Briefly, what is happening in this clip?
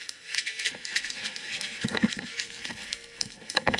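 Scattered sharp clicks of airsoft gunfire, with rustling of brush close to the helmet camera.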